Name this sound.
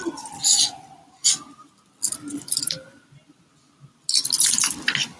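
hair handling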